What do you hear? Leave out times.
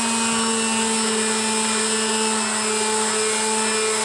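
Makita electric palm sander running steadily with a high, even motor hum, its pad pressed on wooden stair treads and sanding off the old finish.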